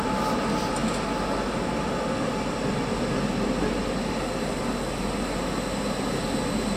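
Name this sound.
subway train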